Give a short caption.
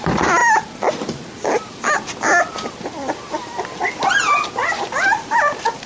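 Three-week-old American Bulldog puppies whimpering and squealing: many short, high cries that bend up and down in pitch, overlapping.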